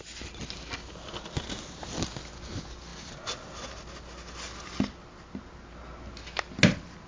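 Handling noise on the recording device: rubbing and irregular light clicks, with a sharp knock about six and a half seconds in.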